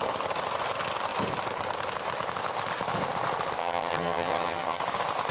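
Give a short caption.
Batteria alla bolognese, a ground-level firework battery of firecrackers, going off as one unbroken rapid rattle of bangs.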